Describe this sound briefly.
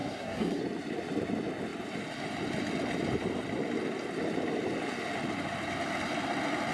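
Kubota combine harvester's diesel engine and machinery running steadily.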